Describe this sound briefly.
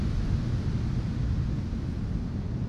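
Wind buffeting the microphone over ocean surf, a steady rumbling noise that gradually fades out.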